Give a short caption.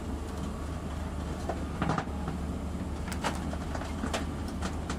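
Heavy diesel engine running steadily at low speed, with scattered sharp metallic clanks and knocks.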